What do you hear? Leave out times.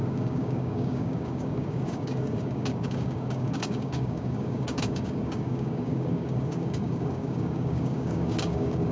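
The twin turboprop engines and propellers of an ATR 72-500 airliner, heard inside the cabin as a steady drone of several layered tones while the plane taxis before take-off.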